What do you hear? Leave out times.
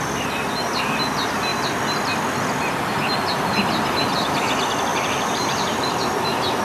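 Outdoor ambience: several small birds singing, with repeated short chirps and trills over a steady background hiss.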